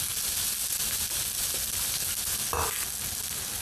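Chicken wings and sausages sizzling on a ridged grill plate over a portable gas stove, a steady crackling hiss. One brief louder sound cuts in about three quarters of the way through.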